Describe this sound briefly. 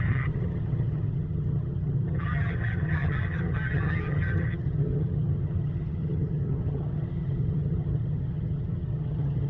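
Polaris RZR Turbo side-by-side's turbocharged twin-cylinder engine running steadily at trail speed, heard from the driver's seat.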